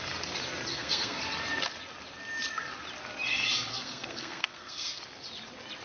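Birds chirping and calling in short, scattered notes over a low steady background hum; the sound cuts in abruptly a moment in.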